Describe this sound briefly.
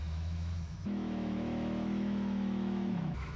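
Off-road competition 4x4 engines revving in three abrupt segments.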